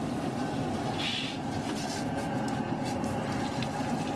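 Garden hose spray nozzle jetting water onto a filleted salmon on a cutting board: a steady spray of water spattering on the fish and board, with a brief brighter hiss about a second in.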